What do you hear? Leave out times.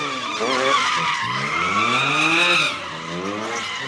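BMW 3 Series drift car engine revving up and down again and again as the car slides, with tyres squealing and skidding.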